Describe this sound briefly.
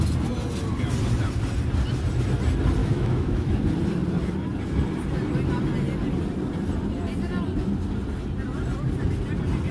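Steady low rumble of a San Francisco cable car running along its track, heard on board, with passengers talking over it.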